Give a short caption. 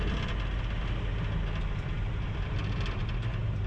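Turbocharged engine heard from inside the cab, running steadily.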